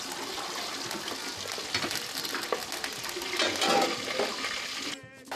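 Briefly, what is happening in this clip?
Sliced onions frying in palm oil in an aluminium pot: a steady sizzle with small crackles as a wooden spatula stirs them.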